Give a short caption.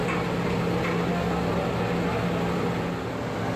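A steady mechanical hum over a noisy background, with a few faint clinks.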